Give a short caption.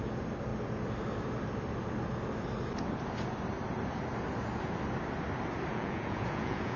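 Road traffic running steadily past, with two louder vehicle passes.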